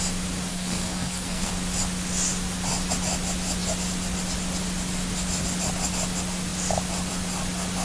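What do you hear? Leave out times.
Graphite pencil scratching on paper in runs of short, quick sketching strokes. A steady low hum runs underneath.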